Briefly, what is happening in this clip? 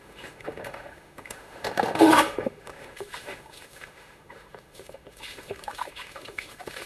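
Water splashing and sloshing in a plastic basin as short pieces of lacquer-tree branch are scrubbed and handled.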